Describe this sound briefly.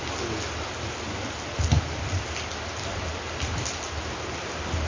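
Steady hiss of rain falling outdoors.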